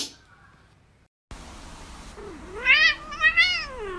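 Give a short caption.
Domestic cat meowing.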